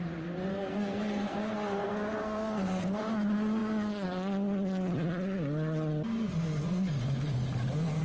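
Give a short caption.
Rally cars driven hard on a gravel stage, engines revving up and dropping back through quick gear changes while the tyres slide and throw gravel.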